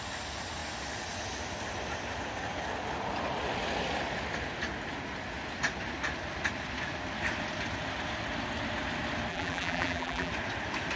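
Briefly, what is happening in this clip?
Diesel locomotives 602, 4834 and B61 running coupled together as they move along the track, their engines giving a steady low rumble.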